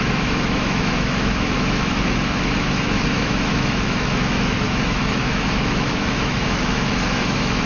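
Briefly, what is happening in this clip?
An engine running steadily at constant speed, with a continuous hiss from the high-pressure water jet of a fire hose.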